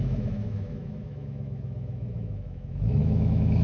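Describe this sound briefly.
Exhaust of a 5.7 L Hemi V8 through an MBRP high-flow oval muffler with dual outlets: the engine fires up with a loud flare and is blipped a few times.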